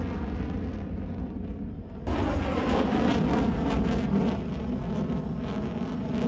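Fighter jet's engines passing overhead as a loud, steady low rumble, which jumps abruptly louder about two seconds in.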